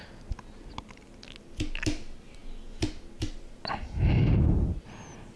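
A few small sharp clicks at uneven intervals, then a short breath on the microphone about four seconds in.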